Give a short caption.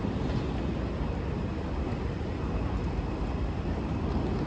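Steady outdoor rumble of road traffic and airport ambience, heaviest in the low range, with no single event standing out.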